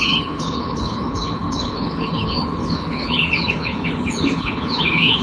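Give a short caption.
Birds chirping.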